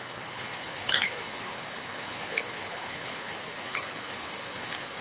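Fish deep frying quietly in a karahi: a faint steady hiss with five short sharp clicks at irregular gaps, the loudest at the very start.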